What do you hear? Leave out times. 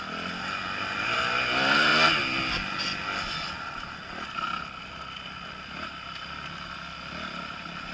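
Kawasaki KX250F's single-cylinder four-stroke engine revving up and falling back repeatedly as the motocross bike is ridden over a dirt track, heard from the rider's helmet camera.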